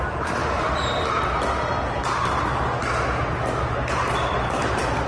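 Pickleball paddles hitting a hard plastic ball, an irregular run of sharp pops, from this court and neighbouring ones, over a steady low hum and faint voices.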